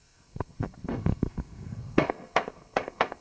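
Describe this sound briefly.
Semi-automatic pistol fired in quick pairs and short strings, about thirty shots in all, with short gaps between strings.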